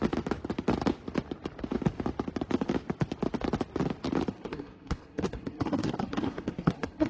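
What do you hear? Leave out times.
A fireworks display at full pace: aerial shells bursting in a rapid, overlapping string of bangs with crackle between them.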